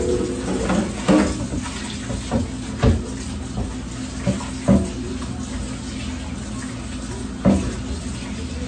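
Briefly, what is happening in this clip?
Kitchen tap running into a stainless steel sink while a pot is scrubbed with dish soap, with sharp knocks of the pot against the sink now and then.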